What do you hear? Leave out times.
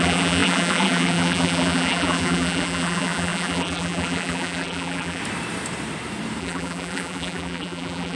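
Engine noise of something passing, with a low hum and a high whine over it.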